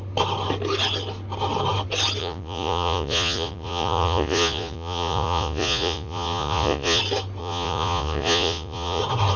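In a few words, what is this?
file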